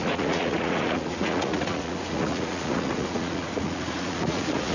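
Lobster boat's engine running steadily under wind buffeting the microphone and open-water noise, with scattered small clicks and knocks from work on deck.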